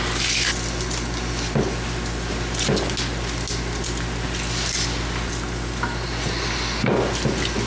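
Sliced raw onion rings dropped and spread by hand over marinated meat in a glass baking dish: faint soft squishes and light taps, with one louder knock near the end.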